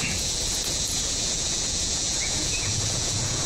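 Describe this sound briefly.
Steady high chirring of insects in the scrub, with a faint low rumble and a few light rustles of brush.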